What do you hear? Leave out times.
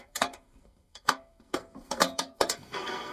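Sharp clicks and knocks of a hand tool working on the Harbor Freight cement mixer's plastic drive housing while it is being taken apart.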